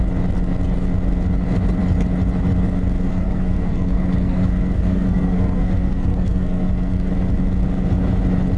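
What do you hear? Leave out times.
Steady drone of a car cruising at highway speed, heard from inside the cabin: a constant low engine hum over the rumble of tyres on the road.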